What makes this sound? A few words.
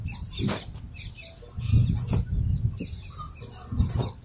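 metal parts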